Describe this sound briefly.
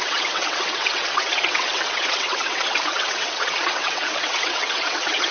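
Steady splashing and trickling of water: small waves of a mountain lake lapping on a pebble shore close by.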